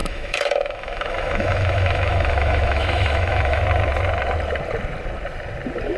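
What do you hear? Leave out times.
Muffled underwater sound picked up by a camera held just below the surface: a steady wash of water noise with scattered sharp clicks and knocks.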